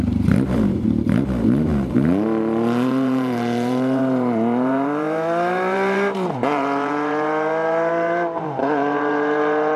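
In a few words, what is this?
motorcycle engine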